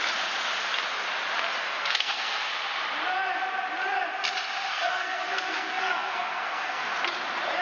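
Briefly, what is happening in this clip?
Ice hockey play on an indoor rink: skate blades scraping the ice, sticks and puck clacking, and sharp knocks of the puck or players hitting the boards, with players shouting to each other.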